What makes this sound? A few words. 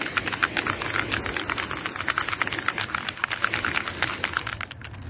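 spray can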